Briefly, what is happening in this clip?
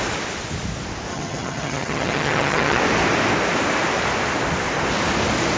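Small waves breaking and washing up on a sandy beach.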